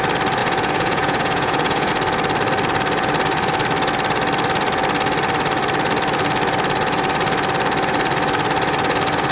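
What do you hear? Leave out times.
Super 8 film projector running: a steady mechanical whir and rattle from its motor and film transport, with a constant hum.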